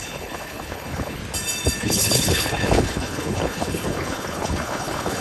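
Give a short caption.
PCC electric streetcar passing close by on street track.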